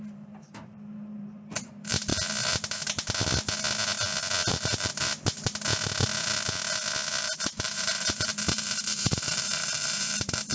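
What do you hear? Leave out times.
Wire-feed (MIG) welder arc crackling steadily as a bead is run on a sheet-steel floor panel.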